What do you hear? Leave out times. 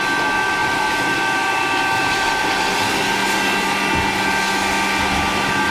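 Vacuum cleaner running steadily with a whine while it sucks dust and grit off the top of an elevator car. A few dull knocks are heard along the way.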